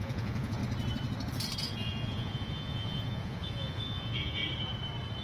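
Steady low rumble of street traffic around a roadside food stall, with a steel spatula scraping and clinking on a large iron tawa in the first two seconds as it presses a frying paratha.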